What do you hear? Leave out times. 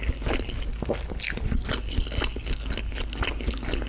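Close-miked chewing of a mouthful of syrup-soaked McDonald's hotcakes, with many sharp wet mouth clicks throughout, over a steady low hum.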